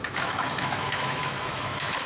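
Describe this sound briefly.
Sanyo VTC5000 Betamax VCR's tape transport mechanism running with its cover off.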